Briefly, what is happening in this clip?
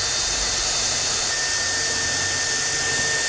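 Makita cordless drill with a small 1.5 to 2.5 mm bit drilling an alignment hole through a point-motor template into the baseboard.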